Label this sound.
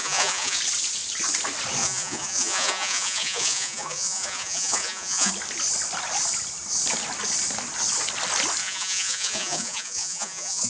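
raft pole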